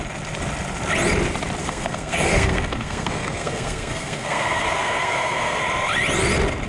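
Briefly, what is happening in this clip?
Traxxas Sledge RC monster truck on 6S power heard from its onboard camera: the brushless motor and drivetrain whine rising and falling with the throttle over tyre and wind noise.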